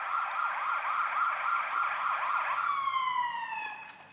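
Emergency vehicle siren sounding a fast rising-and-falling yelp, then gliding down in pitch about three seconds in and dying away, announcing Santa's arrival in the neighbourhood. A short knock follows near the end.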